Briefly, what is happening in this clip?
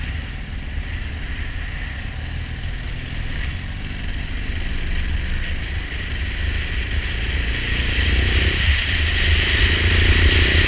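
Motorcycle riding along, with heavy wind buffeting on the microphone over the engine and road noise throughout.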